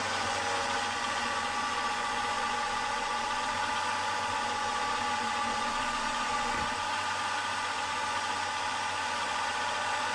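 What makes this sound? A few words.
milling machine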